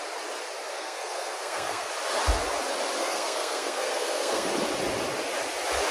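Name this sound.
ocean waves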